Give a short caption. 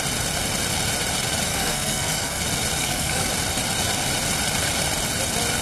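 Steady rushing roar of the Mahanadi in flood, fast muddy water running high.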